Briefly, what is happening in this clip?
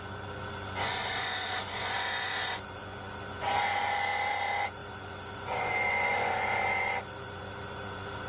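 Small rotary tool cutting a notch into a wooden model-ship bulkhead.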